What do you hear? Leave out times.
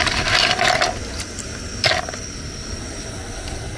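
Giant African land snail shells being cracked and broken apart by hand over a ceramic plate: irregular sharp cracks and clinks of brittle shell pieces, with two bursts of denser crunching.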